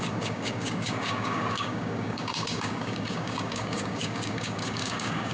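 Small precision screwdriver turning the tiny screws out of the plastic base of a Silvercrest electric salt and pepper mill: light, irregular clicks and ticks, with a few sharper clicks about two seconds in.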